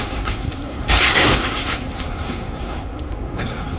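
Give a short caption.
Cardboard box and styrofoam packing being handled: irregular scraping and rustling of cardboard, foam and plastic wrap, with several sharp knocks and bumps along the way.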